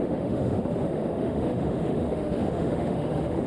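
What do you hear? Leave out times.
Steady low rush of wind and rolling noise from a blokart land yacht running over beach sand, sounding muffled.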